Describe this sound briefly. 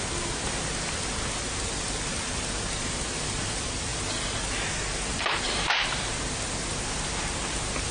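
Steady hiss of an old film soundtrack.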